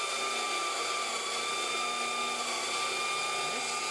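A machine motor running steadily with a high whine over a loud hiss. It thins out near the end and finishes with a sharp click.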